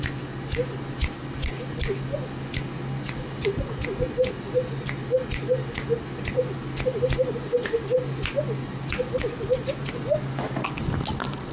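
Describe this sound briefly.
Mouth sounds made right at a microphone.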